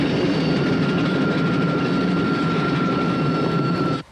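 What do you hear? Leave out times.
Aircraft engine roar with a steady high whine.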